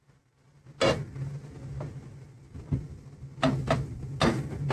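Plastic spatula knocking and clicking against a nonstick frying pan while turning a pancake: one sharp knock about a second in, then several lighter clicks near the end, over a low steady hum.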